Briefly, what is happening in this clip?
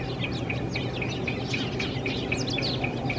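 Wild birds calling with short, quick falling whistles again and again, over a steady low hum and a high, fast-pulsing note.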